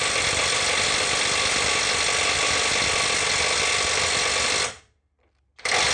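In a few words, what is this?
impact wrench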